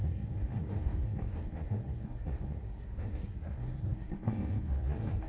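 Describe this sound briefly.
Passenger coach of the Sampoorna Kranti Express running on the track, heard from inside: a steady low rumble of wheels on rails.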